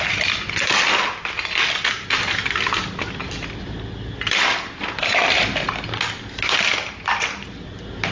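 Hard plastic toys clattering and rattling against each other as a hand rummages through them, in a run of irregular bursts, loudest about halfway through and near the end.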